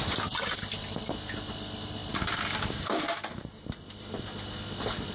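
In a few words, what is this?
poured water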